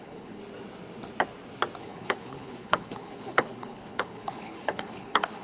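Table tennis rally: the plastic ball ticks sharply off the players' bats and the table, roughly two hits a second, starting a little under one and a half seconds in.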